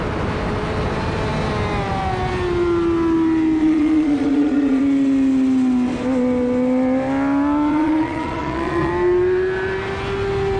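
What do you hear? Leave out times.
Onboard sound of a racing sport bike's engine at high revs.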